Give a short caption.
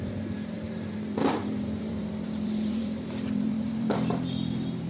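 An engine runs steadily in the background as a low hum.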